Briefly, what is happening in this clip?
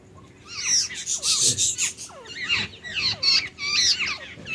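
A small flock of songbirds chattering with rapid, harsh, squeaky calls in dense runs.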